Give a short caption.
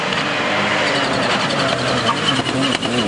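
Ford Fiesta rally car's three-cylinder turbo engine at full stage pace.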